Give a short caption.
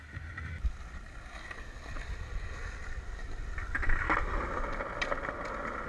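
Skateboard wheels rolling over rough asphalt, with a few sharp clacks of the board.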